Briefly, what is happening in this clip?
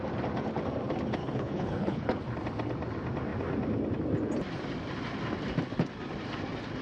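Narrow-gauge steam train running, heard from aboard a coach: a steady rumble and hiss, with irregular sharp clicks of the wheels over the rail joints.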